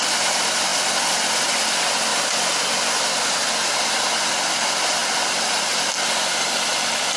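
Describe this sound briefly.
Tractor engine running steadily as it pulls a Kobashi rotary puddling harrow through a flooded rice paddy, with the harrow churning muddy water. The sound fades gradually as the tractor drives away.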